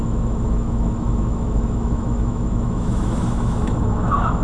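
Steady low rumble of an idling car and nearby traffic, heard from inside the cabin of a stopped car through a dashcam microphone, with a thin steady high tone over it.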